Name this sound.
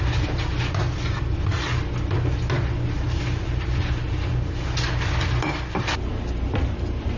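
appliance beep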